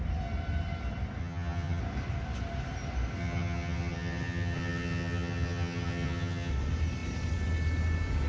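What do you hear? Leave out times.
Vehicle horns sounding long steady toots, several overlapping, over a heavy low traffic rumble.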